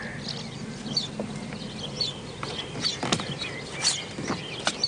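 Small birds chirping in the background, short high calls every half second or so, with a few soft knocks in the second half.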